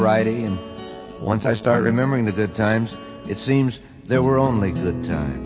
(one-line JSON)
{"title": "Lee Hazlewood R.I.P.", "latitude": "36.03", "longitude": "-115.06", "altitude": "607", "timezone": "GMT+1"}